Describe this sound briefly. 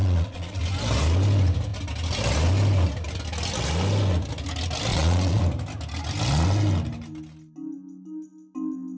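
A gasser drag car's 392-cubic-inch V8 running loud.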